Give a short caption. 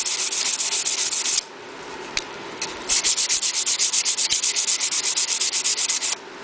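Hand sanding a dye-stained pine board with 220-grit sandpaper in quick back-and-forth strokes: a light pass to knock down raised grain fuzz after a water-and-alcohol dye coat.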